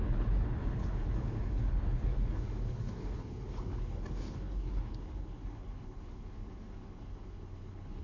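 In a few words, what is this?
vehicle engine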